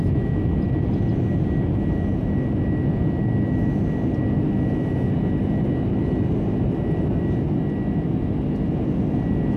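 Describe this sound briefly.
Boeing 747's jet engines heard from inside the cabin during the climb after takeoff: a steady roar with a thin, steady high whine over it.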